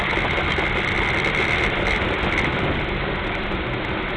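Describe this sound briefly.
Engine of a harness-racing mobile starting-gate car running steadily, heard from inside the vehicle along with road and wind noise.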